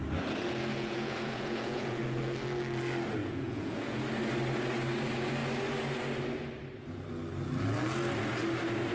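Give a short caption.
Monster truck's supercharged V8 engine revving hard, its pitch rising and falling with the throttle.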